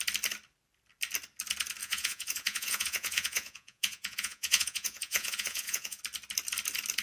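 Typing on an Ajazz K680T mechanical keyboard with blue switches: a fast, continuous run of higher-pitched key clicks, with a short pause about half a second in.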